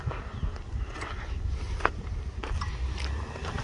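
Snow crunching in quick, irregular crackles over a low, steady rumble.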